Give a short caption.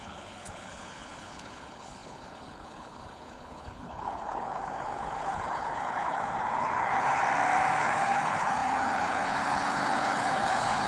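The underfloor straight-six diesel engine of a 1983 Volvo B10M-60 city bus pulling away and accelerating past, its engine note rising.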